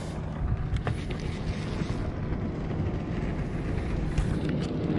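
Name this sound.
boat motor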